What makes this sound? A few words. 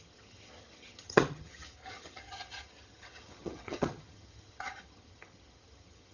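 power tools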